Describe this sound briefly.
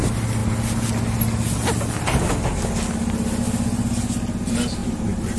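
BKM 333 trolleybus standing at a stop with a steady low hum from its onboard equipment.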